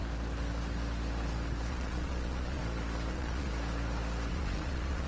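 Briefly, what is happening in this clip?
Motorboat engine running steadily under way: a constant low drone made of several steady tones, over a rush of water along the hull.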